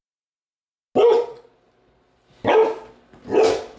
Sound effects > Animals
ANMLDog-Samsung Galaxy Smartphone, CU Large Dog, Barking Nicholas Judy TDC
A large dog barking. Performed by Peter's dog, Sirius.
barking, dog, large, Phone-recording